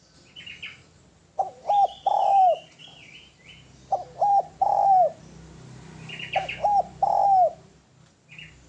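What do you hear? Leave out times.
Spotted dove cooing.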